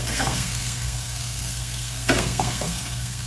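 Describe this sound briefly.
Ground turkey and pork sausage sizzling steadily in a stainless steel skillet, with a wooden spoon stirring and scraping the pan now and then.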